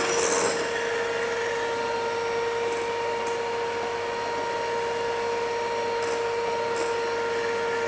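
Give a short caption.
Electric hand mixer running at a steady high speed, a constant motor whine, its beaters whipping meringue in a glass bowl.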